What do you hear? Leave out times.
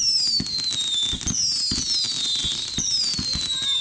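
A consumer firework cake firing a continuous barrage of pops and crackling stars.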